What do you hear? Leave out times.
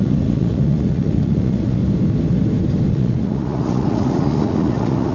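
Steady jet cabin noise inside an Airbus A330-300 climbing out: a deep, even rush of Rolls-Royce Trent 772B engines and airflow.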